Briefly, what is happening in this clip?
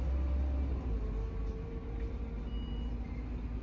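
Interior sound of a Mercedes-Benz OH1830LE city bus under way, its OM926 inline-six diesel and ZF Ecomat automatic heard from the passenger saloon over a steady low rumble.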